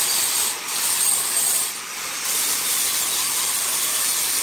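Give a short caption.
Electric angle grinder with a flap disc grinding the joints of curved square steel tubing: a steady, high-pitched whine and hiss with brief dips as the disc bites and lifts.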